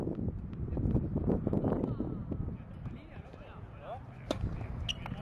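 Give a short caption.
Indistinct voices over a steady low rumble.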